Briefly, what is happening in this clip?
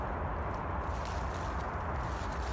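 Footsteps through dry undergrowth and brambles, with a few soft, irregular crackles, over a steady low rumble on the microphone.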